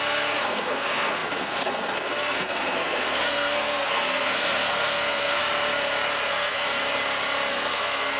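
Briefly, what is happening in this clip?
Yamaha Wolverine side-by-side's engine pulling loud and steady in four-wheel drive up a wet, slippery dirt hill.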